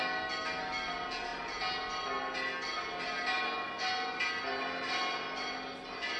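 Church bells ringing a peal, strokes coming about two a second with each tone ringing on into the next.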